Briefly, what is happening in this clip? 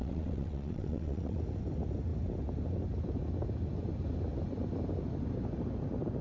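Automatic car wash air dryer blowers running, a loud, steady rush of air with a heavy low rumble.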